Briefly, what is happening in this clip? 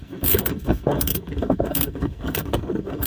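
Hand ratchet with a 7 mm socket loosening a dash speaker's mounting screw.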